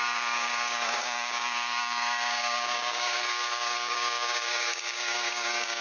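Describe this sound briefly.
Small gasoline engine of a snowblower running steadily at constant speed.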